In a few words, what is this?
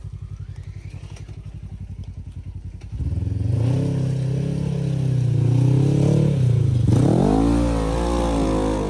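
UTV engine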